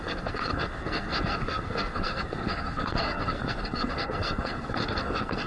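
Spinning reel being cranked to bring in line: faint, irregular clicking and scratching from the handle and gears.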